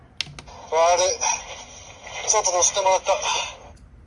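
Ultra Replica Orb Ring toy playing a recorded voice line through its small built-in speaker, in two short phrases. A plastic button click comes about half a second in.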